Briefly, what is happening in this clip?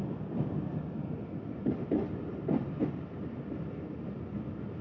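Passenger train running along the track, heard from aboard a moving coach: a steady rumble broken by two clusters of sharp clicks as the wheels pass over rail joints.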